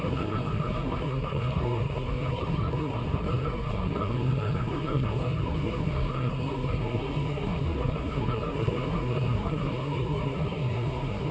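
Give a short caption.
Steady rush of air in a DG300 glider's cockpit, with the audio variometer beeping rapidly throughout, its pitch drifting down and back up.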